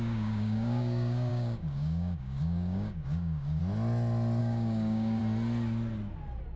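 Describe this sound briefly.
Wheel loader's diesel engine revving up and falling back again and again as it lifts and dumps buckets of loam into a steel dump truck body. Loam pours and rattles into the bed.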